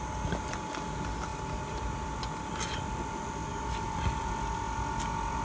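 Chinese 5 kW diesel air heater starting up, its fan running with a steady whine, plus a few faint irregular clicks. The fuel pump is not ticking yet: no fuel is being delivered.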